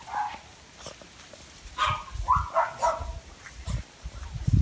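French bulldog puppies yipping and barking as they wrestle in play: a short call right at the start, then a cluster of yips about one and a half to two and a half seconds in. A few low thuds follow near the end, the last one the loudest.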